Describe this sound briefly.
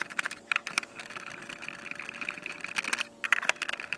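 Sped-up sound of a Phillips screwdriver backing screws out of a plastic radio case: a rapid, dense run of small clicks and scrapes, with a few sharper clicks.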